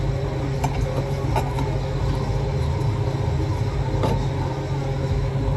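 A steady low background hum with a handful of short clicks and taps from a knife and gloved hands working raw chicken on a cutting board, the loudest tap just before the end.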